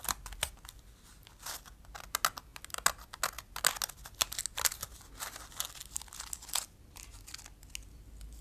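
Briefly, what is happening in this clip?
Foil and cellophane candy wrappers crinkling and crackling between the fingers as candy is wrapped, in irregular bursts with short pauses.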